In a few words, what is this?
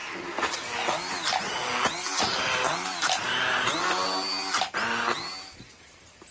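immersion blender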